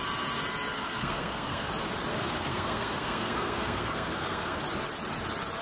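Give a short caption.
Baker resaw mill line running: a steady, even machine noise from its electric saw, hydraulic pump, conveyors and rollers, with a few short knocks.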